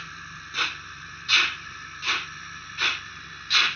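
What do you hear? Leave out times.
ESU LokSound V5 sound decoder in a Roco HO-scale BR 18 201 steam locomotive, playing steam-engine sound through the model's small speaker.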